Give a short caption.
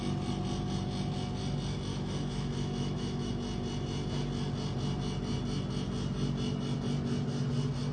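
Indoor room tone.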